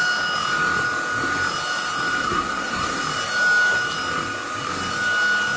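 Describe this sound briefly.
Tineco A10 cordless stick vacuum running with a steady high whine.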